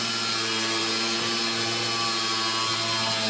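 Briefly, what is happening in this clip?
Makita GA5030R 125 mm angle grinder cutting steel plate, its pitch wavering as the load changes.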